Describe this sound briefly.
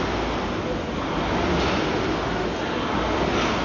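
Concept2 air rowing machine worked at a hard pace.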